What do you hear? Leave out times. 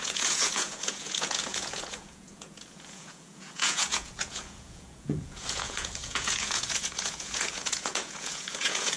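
Packaging being unwrapped by hand.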